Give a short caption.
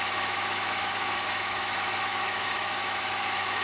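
Chinese mini lathe running under power feed while a carbide insert tool takes a turning cut along a thin mild steel spindle.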